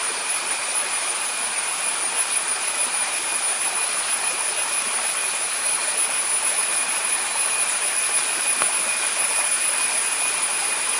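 Steady chorus of forest insects: an even hiss carrying two unbroken high, whining tones, one far above the other.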